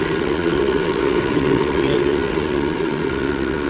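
Airblown inflatable's built-in blower fan running steadily, a constant even whir as it holds the fabric fully inflated.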